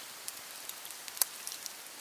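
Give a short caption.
Cooking over a wood fire: a steady sizzling hiss with scattered sharp clicks and taps as a pot of seafood and noodles is handled and sauced.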